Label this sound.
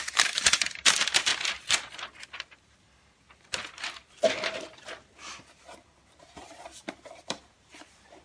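plastic wrap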